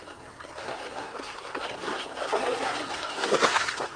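Water splashing and sloshing as someone wades through shallow water, irregular and growing louder after about two seconds.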